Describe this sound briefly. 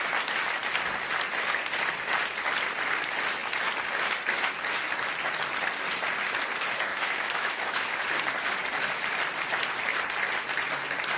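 Theatre audience applauding at length, a dense, even clapping.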